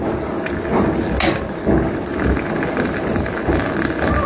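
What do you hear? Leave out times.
Hot water poured from an electric kettle into a glass teapot, splashing through a steel infuser basket onto fresh lemon balm leaves.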